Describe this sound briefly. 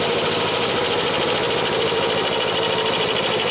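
Two-cylinder air-cooled diesel of a Vladimirets T-25 tractor running steadily as it pulls a loaded trailer, with a fast even throb of firing pulses.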